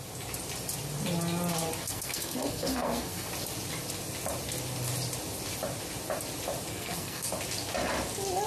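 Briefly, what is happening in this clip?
Hot oil sizzling in a wok on a gas stove, with sharp knocks and clatter of utensils against the pan.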